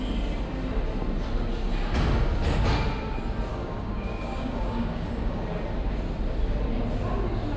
cologne, poll, rolshover str., baumarkt
mittags im baumarkt, das kassenpiepsen, werbebotschaften mittels kleinstmonitoren, hintergrundsmusiken, fachtalk und farbanrührung mit spezial maschine
soundmap nrw - social ambiences - sound in public spaces - in & outdoor nearfield recordings